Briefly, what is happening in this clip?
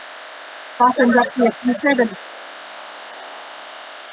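Hand-held CHI hair dryer running steadily, blowing hot air onto a card to soften the adhesive under an acetate sheet so it can be lifted and repositioned.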